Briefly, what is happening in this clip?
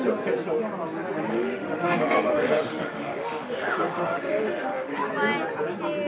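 Many people talking at once: steady overlapping chatter of a crowd, with no single voice standing out.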